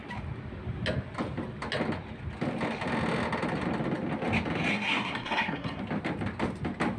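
Crane engine running steadily during the lift of a cooling tower unit, louder from about two and a half seconds in, with scattered knocks and clicks from the rigging.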